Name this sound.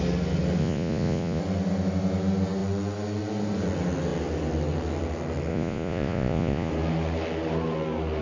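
motorcycle engine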